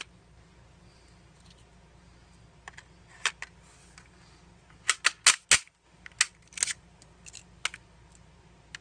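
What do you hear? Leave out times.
5.56×45 rifle cartridges being pushed off stripper clips through a stripper-clip guide into a polymer AR-15/M4 magazine: clusters of sharp metallic clicks and snaps as the rounds go down, with short pauses between clusters.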